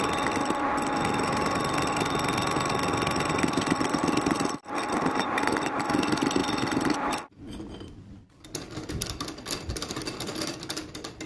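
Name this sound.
lathe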